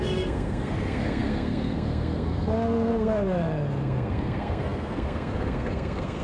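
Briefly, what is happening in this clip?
Street traffic at a busy intersection.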